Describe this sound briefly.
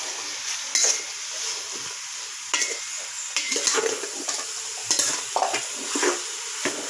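Chopped meat, tomato and onion sizzling in an aluminium pot while a metal spoon stirs them, scraping and knocking against the pot at irregular moments.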